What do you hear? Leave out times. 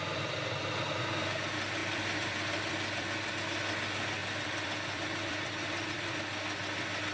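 Metal lathe running under power, turning a skim off the outside of a collet chuck held against a live centre: a steady motor and gear hum with a hiss from the cut.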